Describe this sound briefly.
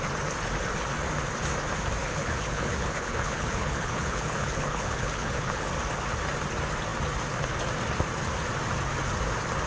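Pond aeration jet running: water pumped through a submerged nozzle with air drawn in, making a steady rush of water and bubbles.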